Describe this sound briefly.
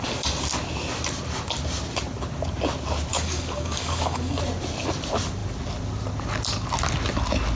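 Close-up eating sounds: crunchy food being bitten and chewed, with irregular sharp crunches and mouth clicks.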